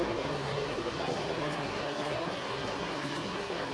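Boat engines running as a steady low drone under a wash of wind and water noise.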